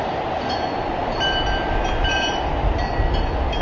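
Steady wind noise buffeting the microphone outdoors, a low rushing rumble, with a few brief thin high whistles over it.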